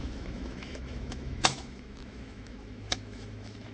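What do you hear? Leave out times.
A plastic air filter housing lid on a BMW E90 being handled and pressed down onto the airbox.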